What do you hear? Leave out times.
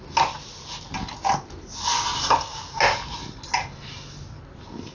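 A hand mixing and kneading damp tomato-and-flour dough in a stainless steel bowl: irregular squishing and rubbing, with sharp clicks and knocks against the metal bowl.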